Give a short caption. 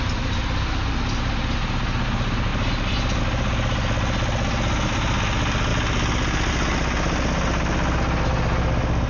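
Street traffic noise: a continuous low engine hum of road vehicles.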